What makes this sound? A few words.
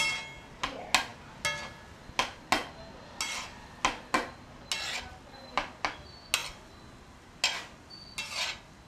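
spatula on griddle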